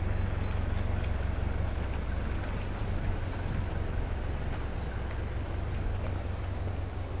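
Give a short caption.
A vehicle engine running steadily with a low rumble, a couple of sharp clicks.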